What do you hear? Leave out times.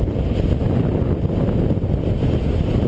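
Wind rushing over the microphone of a camera on a hang glider in flight: a loud, steady low rumble of airflow.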